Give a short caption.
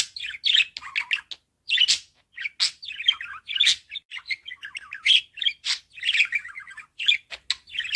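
Budgerigar warbling: a near-continuous chatter of squeaky chirps and sharp clicks, with only brief pauses.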